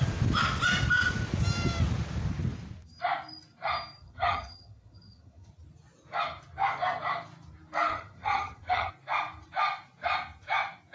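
A small dog barking in a series: three barks, a short pause, then about a dozen more at roughly two a second. Before the barking, for about three seconds, loud rustling and knocking.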